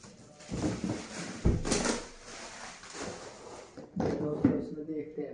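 Metallic foil gift wrap crinkling and rustling in a few short bursts as it is pulled off a cardboard box.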